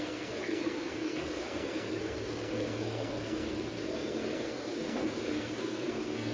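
Steady bubbling and water noise of a running aquarium filter, with a faint low hum underneath.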